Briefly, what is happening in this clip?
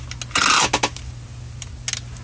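Plastic ink pad cases being handled on a craft mat: clicks and knocks as the lids are opened and the pads set down.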